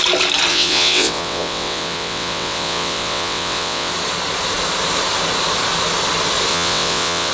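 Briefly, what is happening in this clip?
Milk splashing as it is poured into a steel pan.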